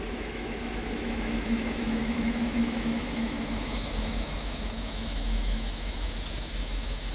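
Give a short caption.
InterCity 125 HST Class 43 diesel power car passing.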